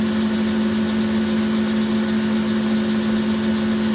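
Boxford centre lathe running at a steady speed: a constant hum with a low, unchanging drone. The spindle is turning a small aluminium workpiece that is being hand-polished with a cloth.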